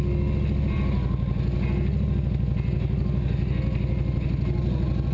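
Engine of a big touring motorcycle running steadily at low road speed. Its low, even engine note dominates throughout.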